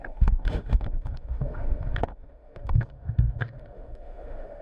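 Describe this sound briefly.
Muffled underwater noise of water moving around a GoPro camera dipped below the surface.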